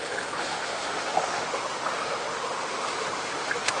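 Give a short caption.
A stream running over rocks: a steady, even rush of flowing water.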